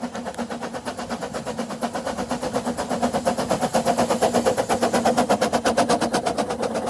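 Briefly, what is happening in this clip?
Narrow-gauge steam train.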